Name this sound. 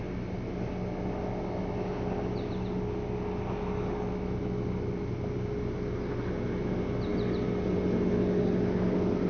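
boat engine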